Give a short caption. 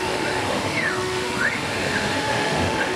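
CIMTECH 1325 CNC wood router cutting a door-panel pattern into an MDF sheet: a steady spindle whine over a machine hum.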